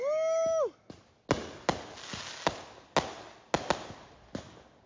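Consumer aerial fireworks: a loud whistle that rises, holds its pitch and drops away, then about seven sharp bangs over the next three seconds or so, dying down near the end.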